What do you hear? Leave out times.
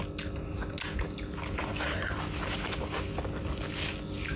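Close-miked eating.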